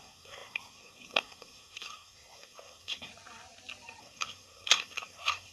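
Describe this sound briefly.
Close-miked mouth sounds of a person chewing a mouthful of aloo paratha dipped in yogurt: irregular smacks and clicks.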